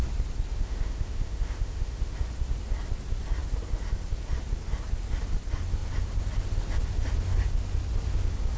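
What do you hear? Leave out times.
Blender brush worked quickly back and forth on a stretched canvas: a fast, uneven run of soft thumps over a steady low rumble.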